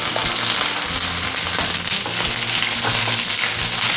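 Cut okra sizzling as it lands in hot oil in a nonstick frying pan: a steady frying hiss. A wooden spatula stirring the pieces adds scattered clicks and scrapes.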